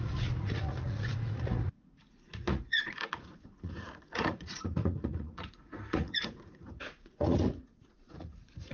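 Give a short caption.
Scattered clicks and knocks of aluminium angles and composite panels being handled and set down on a workbench.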